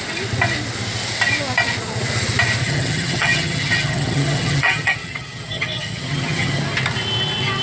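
Two metal spatulas tossing and scraping chow mein noodles on a large flat griddle, with a steady sizzle of frying and sharp clacks of the spatulas striking the metal. The two loudest clacks come close together about four and a half seconds in.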